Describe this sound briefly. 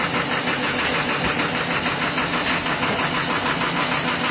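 Horizon AFC-564AKT cross folder running and folding paper.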